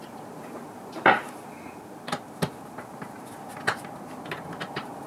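A handful of light clicks and taps, the loudest about half a second in: crimped wire connectors being fitted and a screwdriver working the screw terminals of a small metal-cased power supply.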